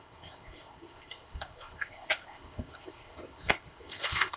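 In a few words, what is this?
chewing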